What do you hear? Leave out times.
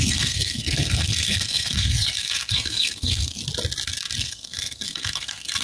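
Petrol fire in a small metal tray.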